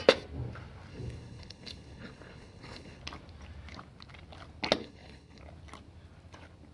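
Hands kneading a large mass of bread dough in a plastic bowl: sticky squelching and crackling as the dough is pulled and folded, with two louder smacks near the start and about four and a half seconds in.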